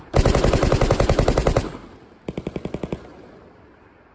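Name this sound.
machine gun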